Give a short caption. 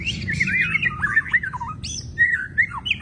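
Caged songbirds, a long-tailed white-rumped shama among them, singing a continuous run of varied quick whistles, trills and chirps, with a steady low rumble underneath.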